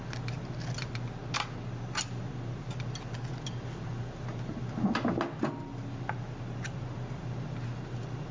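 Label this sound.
kitchen utensils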